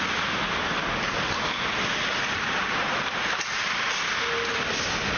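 Ice hockey play on an indoor rink: a steady hiss of skate blades on the ice, with a few faint clacks of sticks and puck.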